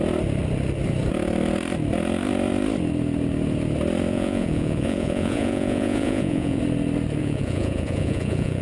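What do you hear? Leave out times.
Enduro motorcycle engine, heard from on board, revving up and dropping back again and again as the rider works the throttle along a dirt trail.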